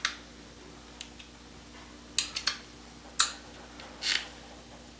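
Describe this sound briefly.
Small, irregular metal clicks and taps, about eight in all, as a bolt and bracket are fitted on an aluminium radiator guard, over quiet room tone.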